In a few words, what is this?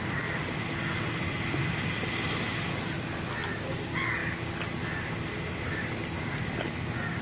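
crow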